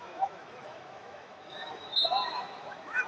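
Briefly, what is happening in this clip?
Scattered distant voices echoing in a large arena hall.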